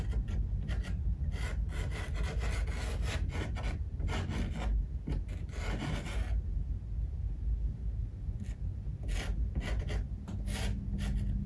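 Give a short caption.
Soft pastel stick scratching and rubbing on textured pastel paper in many short, irregular strokes, faint.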